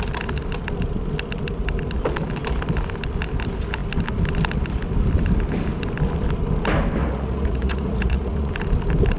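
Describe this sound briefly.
Vehicle ride noise: a steady rumble of the moving vehicle with many small clicks and rattles.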